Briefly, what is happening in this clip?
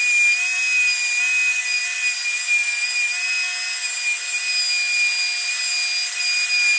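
Electric power saw running with a steady high whine as it cuts a plywood board along a traced outline.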